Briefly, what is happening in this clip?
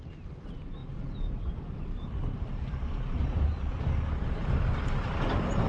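Tata tipper truck's diesel engine approaching on a gravel road, with a low rumble under steady road noise.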